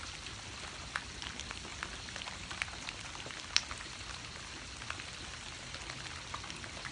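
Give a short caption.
Steady rain falling, with many separate drops ticking irregularly close by.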